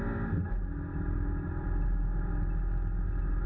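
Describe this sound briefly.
Peugeot 205 rally car's engine heard from inside the cabin, running hard over a constant low road rumble.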